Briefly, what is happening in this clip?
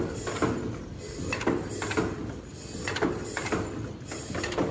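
Automatic kraft paper boat tray forming machine running.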